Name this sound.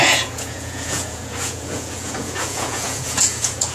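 water tap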